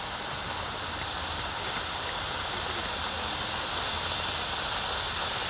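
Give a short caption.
Panda Vulkanix firework fountain spraying sparks with a steady hiss.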